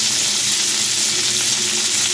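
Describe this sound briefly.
Beef chunks sizzling as they brown in hot oil in a nonstick frying pan.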